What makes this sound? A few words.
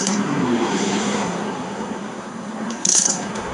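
ratchet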